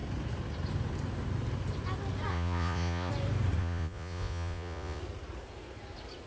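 Outdoor street background with a steady low rumble that cuts off abruptly about four seconds in, and a few brief, faint voices in the middle.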